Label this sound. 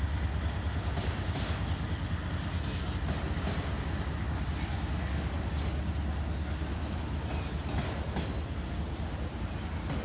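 freight train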